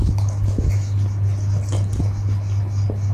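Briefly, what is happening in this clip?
Close-up eating sounds of fried instant noodles.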